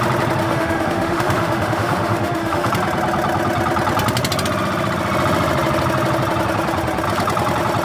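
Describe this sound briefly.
Engine of a motorized outrigger fishing boat running steadily under way.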